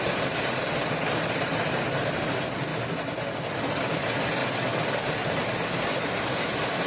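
Cotton candy machine running at speed, its motor spinning the sugar head as it spins out pink floss: a loud, steady mechanical noise.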